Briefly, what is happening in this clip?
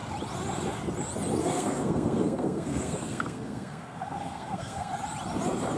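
Radio-controlled off-road cars racing on a dirt track: motors whining and tyres on loose dirt, the sound swelling and fading again and again as the cars pass.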